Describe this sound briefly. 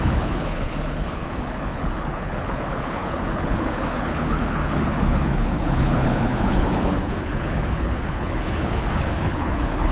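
City street traffic.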